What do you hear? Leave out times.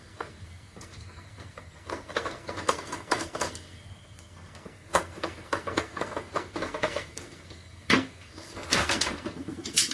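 Irregular plastic clicks, knocks and scrapes as an iRobot Roomba robot vacuum is taken apart with a cross-head screwdriver: screws turned out and plastic housing parts lifted off and set down on a table.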